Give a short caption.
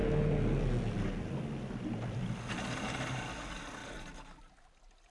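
Speedboat's outboard engines running as it skims in toward the beach, over a wash of water noise.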